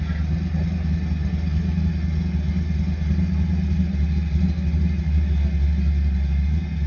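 A race sedan's engine idling with a steady low rumble.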